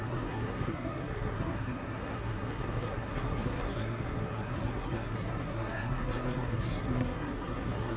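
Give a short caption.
Car engine and tyre noise heard inside the cabin while driving on an asphalt road.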